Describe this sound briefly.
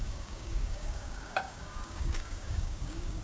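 Chrysanthemum bread (gukhwappang) cooking in hot cast-iron molds, with about five sharp metal clinks from the molds and tools, over a low rumble.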